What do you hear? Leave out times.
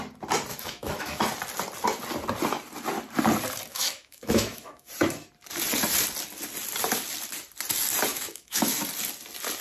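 Clear plastic bag crinkling and rustling as an electric wax warmer is pulled out of it by hand, in irregular bursts with brief pauses.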